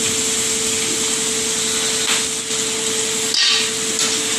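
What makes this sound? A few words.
frying pan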